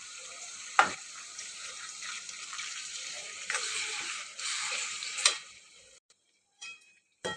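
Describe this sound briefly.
Chicken pieces sizzling in hot oil and masala in a pan while a steel spoon stirs them, with occasional clinks and scrapes of the spoon against the pan.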